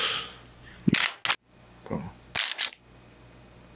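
A novelty toy gun disguised as a cigarette pack being triggered: two pairs of sharp snapping clicks, the first about a second in, the second about two and a half seconds in.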